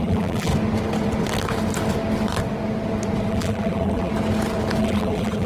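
Steady low hum with a handful of short light clicks and crackles, the loudest about half a second, a second and a half, and two and a half seconds in, from a hand handling and prodding near the microphone.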